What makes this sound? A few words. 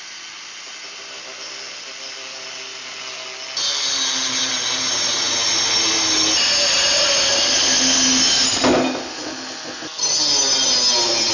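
grinder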